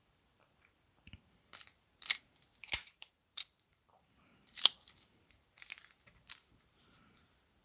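Sharp plastic clicks and small handling snaps from a blue plastic pen being handled, in an irregular run over about five seconds with three louder clicks standing out.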